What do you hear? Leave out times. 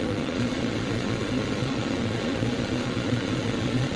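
Steady, unchanging hum of a kitchen appliance's fan running, with a low drone underneath.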